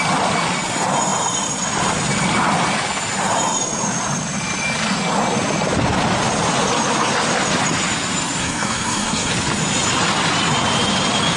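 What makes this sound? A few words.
aircraft crash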